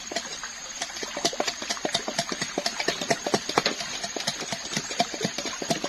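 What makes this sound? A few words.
pestle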